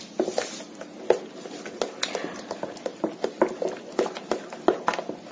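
Wooden spoon stirring a thin, wet batter in a metal bowl, with irregular knocks of the spoon against the bowl, a few a second, among wet slapping and squelching of the batter.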